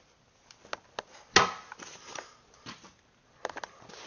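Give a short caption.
Plastic toy trains and track being handled on carpet: scattered clicks and knocks.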